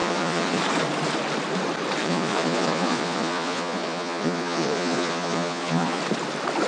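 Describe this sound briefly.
Water rushing steadily over a shallow, rocky river riffle, heard from an inflatable boat drifting through it.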